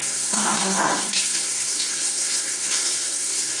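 Running water from a shower spraying steadily onto a tiled floor, a constant hiss with small splashes.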